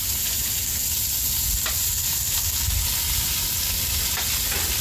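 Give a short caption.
Cooked chicken frying in hot oil in a Dutch oven.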